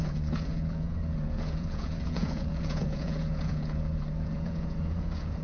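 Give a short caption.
Suzuki Jimny 4x4 driving off-road: a steady low engine and drivetrain drone whose pitch rises and falls a little, with frequent knocks and rattles from the rough track.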